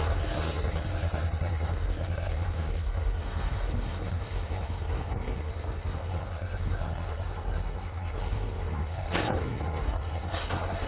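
An NECR diesel locomotive's engine rumbles steadily as it moves slowly coupled to a flatcar, with a faint steady high whine over it. A sharp clank comes about nine seconds in, and a few more follow near the end.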